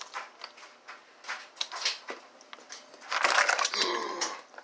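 Irregular taps and clicks of things being handled, then a loud rubbing scrape about three and a half seconds in, as the phone's microphone is grabbed and covered.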